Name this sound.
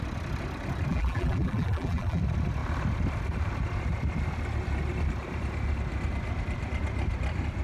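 tractor engine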